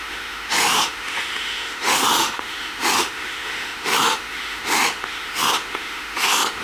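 Slurping hot instant soba noodles from a Donbei tempura soba cup: about eight short slurps, roughly one a second.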